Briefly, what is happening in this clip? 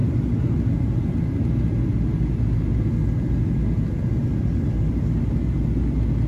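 Steady cabin noise inside a Boeing 737-800 in flight: the low drone of its CFM56-7B turbofan engines and the rumble of airflow over the fuselage, heard from a passenger seat, with no change in power.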